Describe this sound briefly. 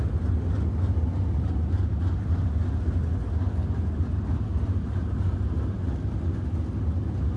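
Dirt-track race car engines running at speed around the track, a loud, steady engine drone.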